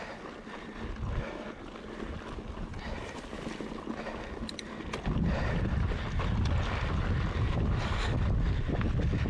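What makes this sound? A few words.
wind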